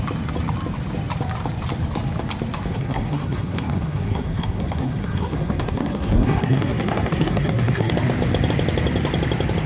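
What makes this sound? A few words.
horse hooves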